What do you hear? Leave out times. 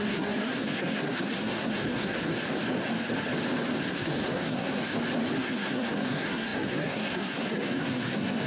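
Steam-hauled passenger train running along the line, heard from a carriage window: a loud, steady noise of the carriage wheels on the track that does not let up.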